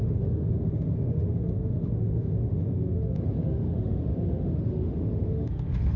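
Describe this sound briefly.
Steady, loud rumble of an airliner's jet engines and rushing air heard from inside the cabin, with the wing flaps lowered on approach.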